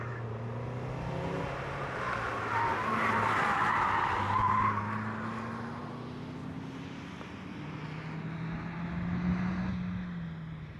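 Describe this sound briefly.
Hatchback car driven hard around a tarmac track.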